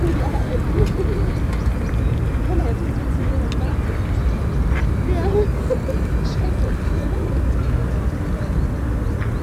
Ljubljanica river meet Grubarjev canal, ambience
(Sony PCM D50, DPA4060)